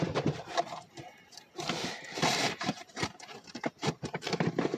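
Close-up handling noises: a run of irregular clicks, taps and rustles, with a louder scraping rustle about two and a half seconds in.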